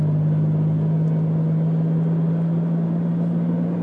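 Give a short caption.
Steady in-cabin drone of a car driving at road speed: a low, even engine hum over tyre and road noise.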